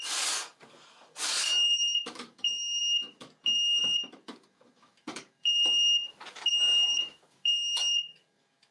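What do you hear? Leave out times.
Fire alarm sounder beeping a high-pitched US temporal-three tone: three short beeps, a pause, and three more, repeating.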